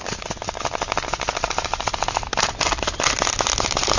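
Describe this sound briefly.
Chilli powder being shaken out of a packet onto an aluminium tray: a few scattered ticks.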